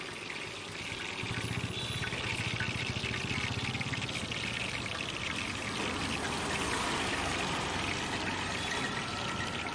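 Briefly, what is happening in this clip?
Jalebi batter sizzling and crackling in hot oil in a large iron kadai, a steady hiss as fresh strands are piped in and fry.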